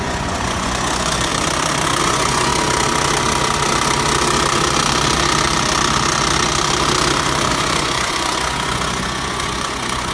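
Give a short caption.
Peterbilt 579 semi-truck's diesel engine idling steadily.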